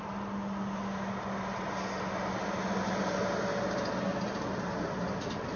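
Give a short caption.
Heavy semi trucks driving past on a road, diesel engines running steadily under tyre and traffic noise.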